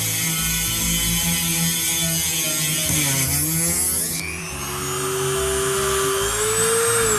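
Dremel rotary tool spinning a diamond tube bit into glass: a steady motor whine with a gritty grinding hiss. About halfway the pitch dips and the grinding stops abruptly as the cut ends, the motor runs on freely, and near the end its whine falls in pitch as it spins down.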